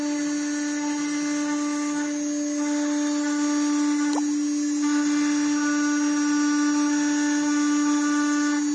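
The 5.5 kW spindle of a combined CNC router and plasma table running at a steady pitch while its cutter engraves letters into a panel. Higher tones from the axis drive motors stop and start as the head moves between strokes.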